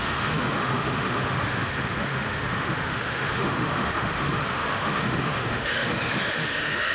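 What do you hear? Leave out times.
Motorcycle riding at road speed. A steady rush of wind on the microphone covers the engine's low running note beneath it.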